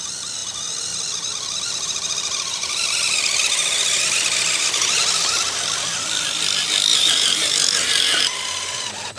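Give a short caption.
Electric motor and gear drive of a radio-controlled scale crawler truck whining, the pitch rising and falling with the throttle as it crawls.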